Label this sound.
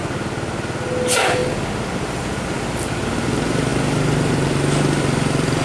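bus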